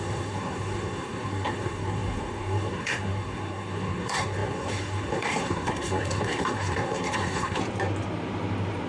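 Spoon stirring rajma curry in a pressure cooker, knocking sharply against the cooker about five times, over a steady low hum.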